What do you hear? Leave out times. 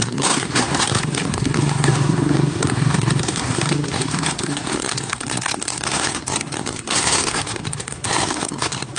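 Thin clear plastic packaging bag crinkling and crackling as hands pull it open and work a toy out of it, in irregular rustles throughout.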